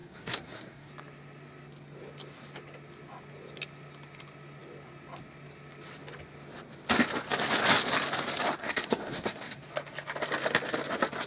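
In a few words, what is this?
tissue paper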